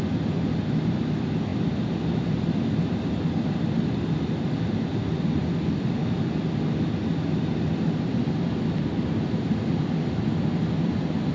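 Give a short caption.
Airliner cabin noise during the climb: jet engines and rushing air heard from inside the cabin as a steady, deep rumble with a faint even hum, unchanging throughout.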